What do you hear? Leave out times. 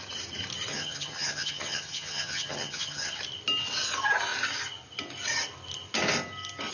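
A metal spoon scraping and clinking rapidly against an aluminium kadai as sugar is stirred while it melts and caramelizes over a gas flame.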